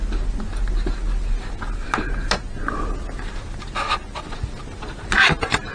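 Craft knife scratching and cutting through a thin laser-cut wooden kit sheet on a cutting mat, with two sharp clicks a little over one and a half seconds in and scrapes as the sheet is shifted and turned.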